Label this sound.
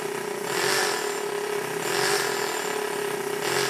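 model nitro engine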